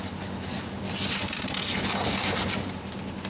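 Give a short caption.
Paper pages of a hardcover picture book being turned by hand: about four faint rustles and swishes.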